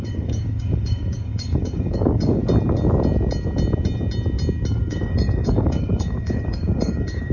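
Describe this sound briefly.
Safetran mechanical crossing bell ringing in rapid, even strokes over a steady low rumble.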